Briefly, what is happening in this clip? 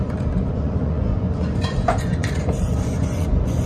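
Aerosol spray-paint cans hissing in repeated short bursts, with sharp metal clinks now and then as cans are picked up and set back in the racks.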